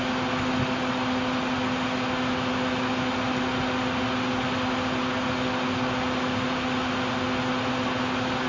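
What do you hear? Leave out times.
A vacuum running steadily, drawing air through a corrugated hose whose nozzle sits at the entrance of a bald-faced hornet nest to suck up the hornets. It makes a constant hum under an even rush of airflow.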